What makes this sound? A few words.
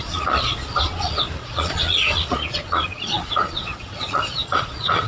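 poultry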